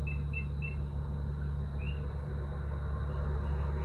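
A steady low hum of room noise, with a quick run of four faint high chirps at the start and a single chirp about two seconds in.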